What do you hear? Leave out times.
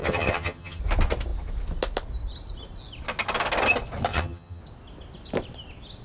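Manual RV patio awning being pulled open with an awning rod.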